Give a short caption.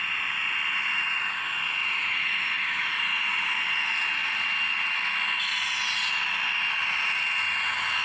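HO-scale Atlas GP40 model diesel locomotive's DCC sound decoder playing its diesel prime mover through the model's small onboard speaker as it runs, with a steady high whine over the engine sound.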